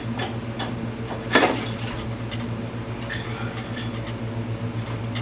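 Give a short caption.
Metal clanks and clinks of tools and engine parts being handled while the cylinder is worked off an ATV's single-cylinder engine.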